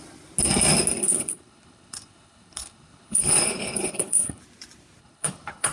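Buckshot pellets being dropped into a shotshell wad: two short bursts of rattling clicks, about a second each, near the start and in the middle, with a few single clicks between and near the end.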